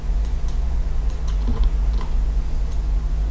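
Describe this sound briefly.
Steady low electrical hum with scattered faint clicks from a computer mouse and keyboard.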